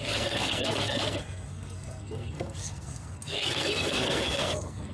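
Radio-controlled rock crawler's electric motor and gears whirring in two bursts of throttle, each about a second long: one at the start and one about three and a half seconds in.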